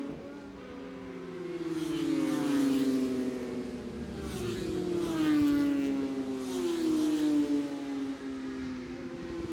Scarborough UK - Scarborough Road Races 2017 ... 600s ...
Cock o' the North road races ... Oliver's Mount ... 600cc motorbike practice ...